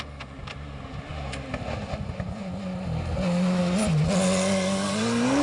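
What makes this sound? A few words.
race car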